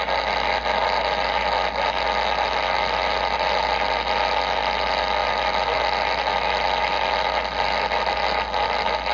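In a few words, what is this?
weather radio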